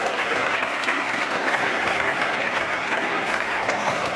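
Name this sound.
applause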